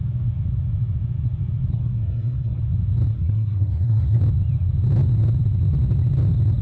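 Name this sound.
rumble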